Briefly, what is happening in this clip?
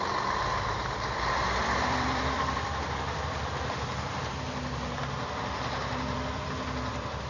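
Diesel engine of a 1997 Scania 8x4 hydrovac truck running as the truck drives and manoeuvres.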